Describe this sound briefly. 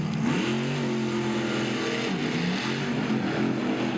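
Monster truck engine running at a steady pitch.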